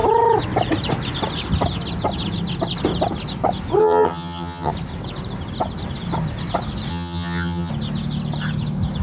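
Native chicken chicks peeping continuously in rapid high chirps, with an adult chicken giving two loud calls, one right at the start and one about four seconds in. A low steady hum comes in at about six seconds.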